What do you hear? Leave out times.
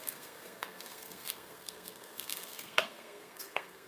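Chef's knife cutting through a kabocha pumpkin and chopping it on a bamboo cutting board: irregular clusters of crunching cuts and sharp knocks of the blade against the board, with quieter handling in between.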